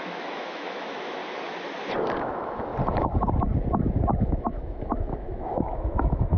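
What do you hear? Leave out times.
Running stream water.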